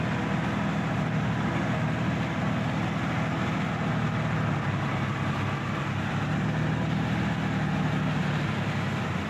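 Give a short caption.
Diesel engine of a Sonalika DI-50 RX tractor running steadily as the tractor drives through a flooded, muddy rice paddy, heard close from the driver's seat.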